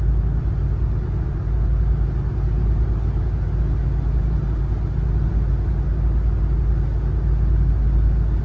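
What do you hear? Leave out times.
Power boat engine idling steadily, an even, unchanging low drone.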